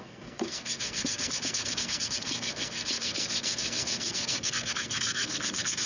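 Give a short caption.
Dry hand sanding of a plastic AE86 taillight lens with 220-grit sandpaper on a sanding block, to take down the raised lettering: a few light knocks as the lens is handled.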